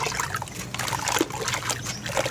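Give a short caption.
Crumbling of a dry sand-and-cement chunk in the hands, gritty crunching with sand trickling and splashing into water in a tub.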